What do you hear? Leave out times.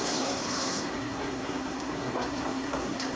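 Metal utensils clinking and scraping against a pan as a cook works with hot oil, with scattered sharp clicks over a steady hiss and a steady hum.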